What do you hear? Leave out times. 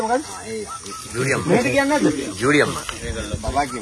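Speech: people talking in short phrases, with brief pauses between them.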